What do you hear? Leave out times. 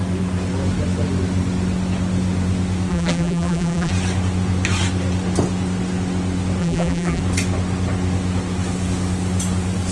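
Steady low hum of kitchen machinery.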